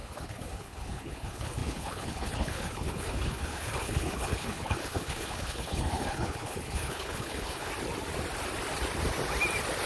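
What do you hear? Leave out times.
Small waves washing in over a flat sandy beach.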